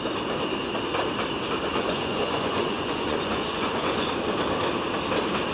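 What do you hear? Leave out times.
An R160 New York City subway train running along elevated track, its wheels clacking over the rail joints with a steady high whine.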